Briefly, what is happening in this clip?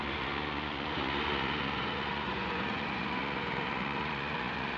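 Tractor diesel engines running hard under load, hauling a trailer heavily loaded with sacks out of soft, broken ground. The engine sound is steady throughout, with no break.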